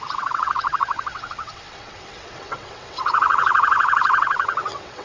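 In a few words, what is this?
animal call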